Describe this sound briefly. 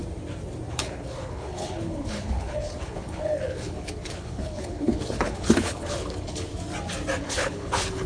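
Several dogs howling and whining faintly, set off by a dog fight they heard.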